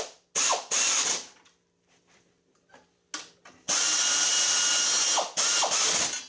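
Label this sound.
air ratchet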